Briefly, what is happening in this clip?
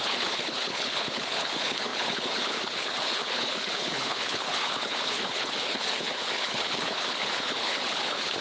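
Heavy rain falling steadily.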